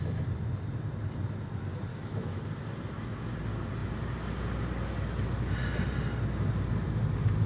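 Vehicle engine running and tyres rolling over a dirt track, heard from inside the cabin as a steady low rumble, with a brief higher hiss about six seconds in.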